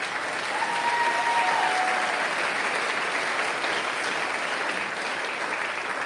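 Audience applause that starts suddenly, holds steady and fades away near the end.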